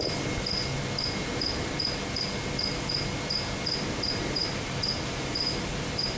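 A cricket chirping quietly: short, even chirps at a little over two a second.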